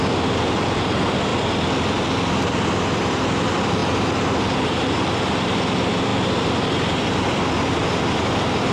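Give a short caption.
Steady cabin drone of a Cessna 150 in cruise: its four-cylinder Continental O-200 engine and propeller running at constant power, mixed with rushing wind noise, heard inside the cockpit.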